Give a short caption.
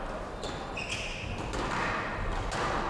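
Squash rally.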